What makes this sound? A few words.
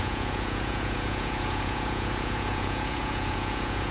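generator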